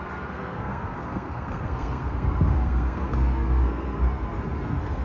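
Steady road traffic noise from the elevated highway overhead, with a low rumble that grows louder about halfway through.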